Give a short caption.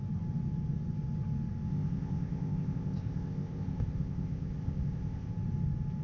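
Steady low rumble of airflow and engines inside a Boeing 787-9 airliner's cabin in flight, with a thin steady whine held over it.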